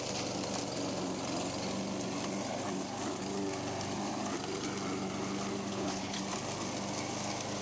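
Walk-behind petrol rotary lawn mower's small single-cylinder engine running steadily while mowing grass and leaves. The engine holds an even speed, running properly after being fixed.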